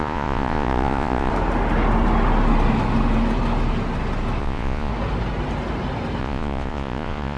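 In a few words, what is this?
rumble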